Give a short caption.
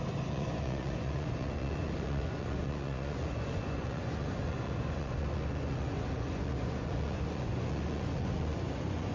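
John Deere 9560 WTS combine harvester running while it cuts wheat.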